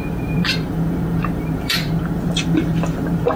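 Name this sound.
swallowing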